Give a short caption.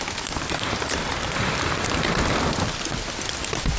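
Wood campfire crackling and popping, over a steady patter of rain.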